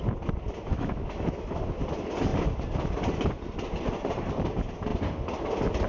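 A State Railway of Thailand passenger train running along the line, heard from an open carriage window: a steady rumble of wheels on the rails with irregular clattering and knocks.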